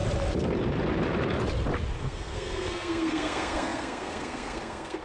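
Wind buffeting the microphone with rumble from a bicycle rolling over a concrete path, fading toward the end and cutting off suddenly near the end.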